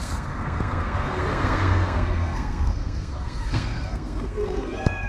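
Kitten meowing three times from about two and a half seconds in: short calls that rise and then fall, the last one longer and higher-pitched.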